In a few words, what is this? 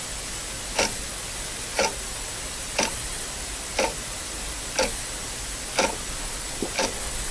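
clock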